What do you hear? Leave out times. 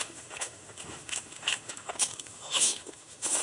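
Close-miked eating sounds: wet chewing and lip smacking in many short irregular clicks as meat curry is eaten by hand and torn off the bone. A faint steady hum runs underneath.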